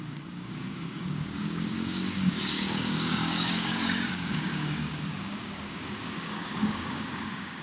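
A road vehicle passing nearby: its tyre and engine noise swells to a peak about three and a half seconds in and then fades, over a low, steady hum of traffic.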